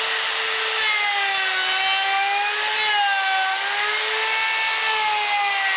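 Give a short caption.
Handheld router with a top-bearing pattern bit running continuously as it follows a plywood template to cut a square recess in maple. Its high whine sags in pitch each time the bit bites into the wood and climbs back as the load eases, over and over.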